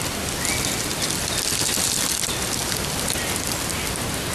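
Footsteps crunching and rustling through dry fallen leaves, a crackly scatter of small clicks that is busiest about two seconds in.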